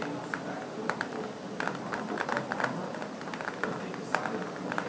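Rain striking the window glass during a severe thunderstorm: irregular sharp taps, several a second, over a steady hiss.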